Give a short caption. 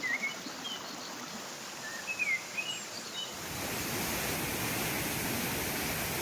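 Stream water rushing over rocks.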